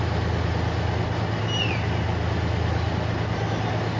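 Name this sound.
tank engine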